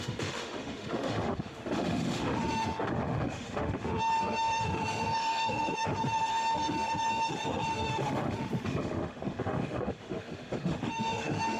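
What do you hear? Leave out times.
Passenger train wheels rumbling and clattering over rail joints and junction points, heard from an open coach doorway.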